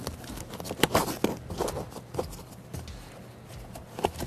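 Handling noises as gloved hands push a wiring connector under a truck's vinyl floor covering: irregular rustles, scrapes and light knocks, the sharpest about a second in and again near the end.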